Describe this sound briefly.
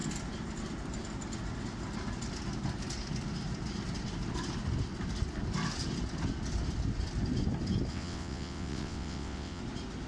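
British Rail Class 08 diesel shunter's English Electric six-cylinder engine running as the locomotive moves slowly along the track, with a few clicks from the wheels on the rails.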